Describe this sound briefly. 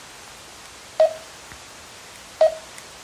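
Garmin dezl 760 LMT sat-nav giving its touchscreen key tone: a short single-pitch beep for each tap as the menus are stepped through.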